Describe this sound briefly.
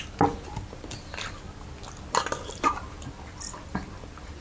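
Chewing and mouth sounds of a person eating rice with canned sardines and tuna.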